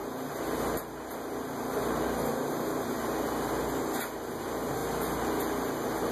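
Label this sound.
room noise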